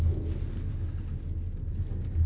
climbing the stairs and taking the lift to the observation deck on the church.
28 October